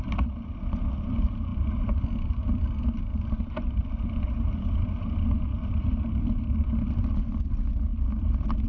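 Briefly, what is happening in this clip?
Mountain bike rolling over a rough dirt trail, heard through an action camera mounted on the bike: a loud steady low rumble of wind and tyre noise.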